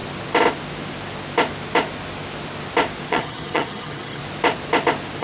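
Craft knife cutting an airbrush mask on paper: a string of short, sharp ticks at uneven intervals, about eleven in six seconds.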